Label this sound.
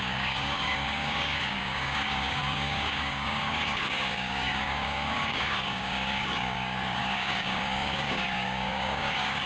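brush cutter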